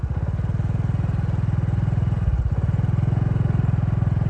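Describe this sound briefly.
Steady low rumble of wind buffeting the microphone.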